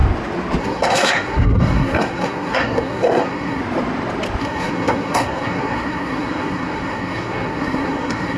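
Kitchen clatter: a quick run of knocks, clinks and a scraping clatter as plastic food-processor parts, lids and utensils are handled on the counter, with one dull thud about two seconds in. It falls off after about five seconds to a steady background noise.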